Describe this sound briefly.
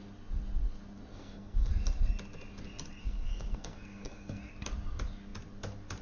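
Typing on a computer keyboard.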